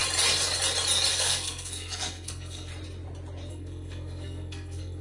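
Harsh rasping noise from hand work on an old oak beam, which stops about a second in, followed by light metallic clinks.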